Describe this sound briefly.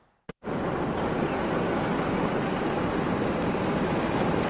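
Steady rush of wind and road noise from a car driving along a paved road, picked up by a vehicle-mounted action camera.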